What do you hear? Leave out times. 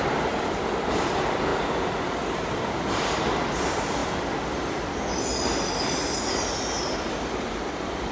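R62A New York City subway train pulling into an underground station, its rumble slowly fading as it slows.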